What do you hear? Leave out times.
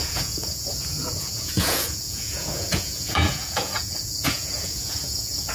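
Heavy oil palm fruit bunches thudding and knocking at irregular intervals, a dozen or so times, as they are heaved with spiked poles onto the lorry's load. Behind them runs a steady, high insect drone.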